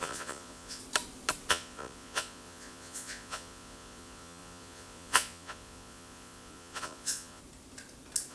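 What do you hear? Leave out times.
Small, irregular clicks and taps of plastic being handled as wire ends are pushed into the push-in terminals of plastic lamp sockets (tombstones) on a retrofit bracket, over a faint low steady hum.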